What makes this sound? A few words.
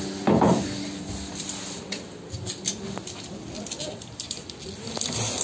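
handling noise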